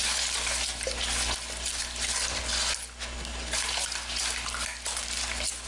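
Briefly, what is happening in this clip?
Spatula stirring eggs, sugar and milk in a plastic mixing bowl: quick, irregular scraping and tapping against the bowl as the liquid batter is mixed.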